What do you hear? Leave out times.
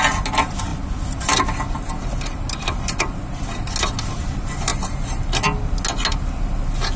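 Hand tools clicking and clinking on the steel suspension arm during a ball joint job: irregular sharp ticks with a few short metallic rings.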